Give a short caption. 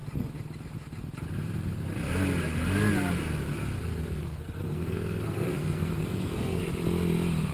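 Dirt bike engines revving up and down as the bikes ride through a muddy puddle on an off-road trail.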